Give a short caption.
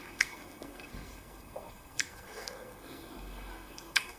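Close-miked mouth sounds of a person eating handfuls of white rice with stew.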